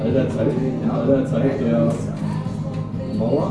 Wels, Österreich - bierbeisl
bierbeisl wels bahnhof
1 February, 22:53